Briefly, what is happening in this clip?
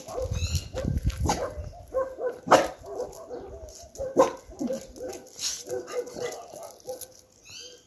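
A beagle barking over and over in short, sharp barks, spaced irregularly.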